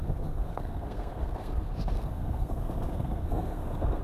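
Wind buffeting the microphone of a camera carried down a rocky trail on a downhill mountain bike, a loud steady low rumble, with scattered light clicks and knocks of the bike rattling over rocks.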